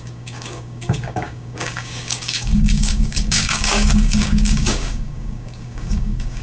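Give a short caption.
A foil trading-card pack (2019-20 Panini Contenders basketball) being torn open and crinkled by hand, after a few faint clicks.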